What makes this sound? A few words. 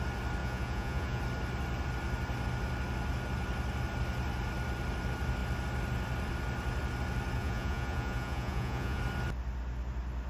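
truck engine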